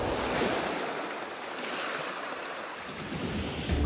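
Ocean surf: a steady hiss of breaking, washing waves, swelling about half a second in and then slowly easing.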